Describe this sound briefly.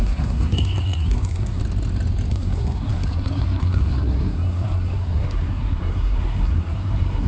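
Pickup trucks and a Jeep Grand Wagoneer driving slowly past one after another, engines running with a steady low rumble.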